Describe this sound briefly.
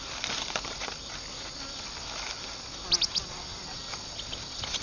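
Forest insects giving a steady, high-pitched drone throughout. Scattered light rustles and taps and a few short chirps sit on top of it.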